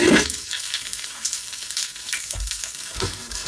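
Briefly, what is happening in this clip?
A thin rice-flour bánh xèo crepe frying in an oiled wok: a steady crackling sizzle with many small pops.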